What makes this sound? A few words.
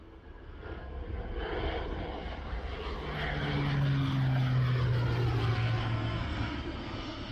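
airplane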